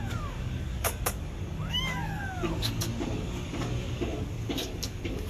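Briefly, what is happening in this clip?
Kittens meowing.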